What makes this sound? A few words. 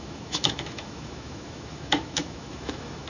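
screwdriver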